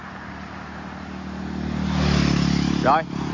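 A motor vehicle passing close by on a highway: its engine and tyre noise build over about two seconds, peak, then fall away quickly.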